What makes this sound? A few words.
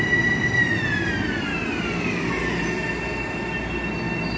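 electric train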